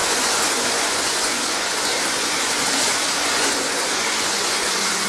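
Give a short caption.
Steady loud hiss with a faint, wavering hum from an N gauge Kintetsu model train's motor and wheels as it runs past on the track.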